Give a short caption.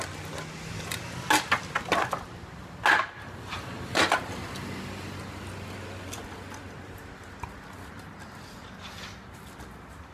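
Hand tools, a hammer and a meat tenderizer, smashing junk in a dumpster.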